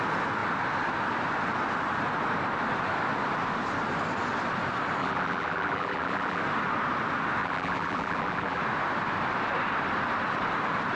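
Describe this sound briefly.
Steady outdoor noise, like road traffic or machinery heard from afar, even and unbroken with no distinct events.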